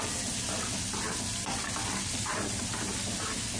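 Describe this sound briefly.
Chopped onion and garlic sizzling in hot oil in a wide steel pan, sautéing toward golden brown and translucent. A metal utensil scrapes and knocks against the pan in short, irregular strokes as they are stirred.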